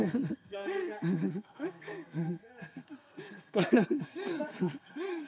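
Several people laughing and chuckling in short rising-and-falling runs, voices overlapping, with a louder spell of laughter about three and a half seconds in.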